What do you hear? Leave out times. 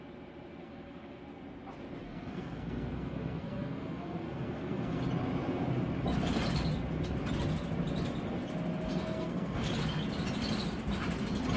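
Mercedes-Benz Conecto NGT city bus's Mercedes OM 936G CNG engine idling with a steady hum, heard inside the cabin.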